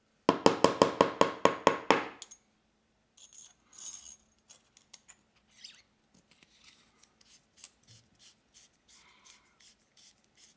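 Engineer SS-02 solder sucker being reassembled: the spring-loaded plunger is pushed into the metal barrel, and its coil spring drags over the barrel's inner threads in a fast, ringing metallic rattle, about eight strikes a second for about two seconds. After that come quieter, irregular clicks and rubbing as the rear cap is threaded back on.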